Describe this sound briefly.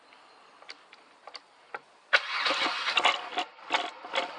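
Scattered light clicks and knocks from the controls being handled.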